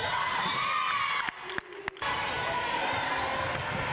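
Volleyball play in a gymnasium: players and spectators shouting and cheering over one another, with a few sharp ball hits. The voices briefly drop away about halfway through, then pick up again.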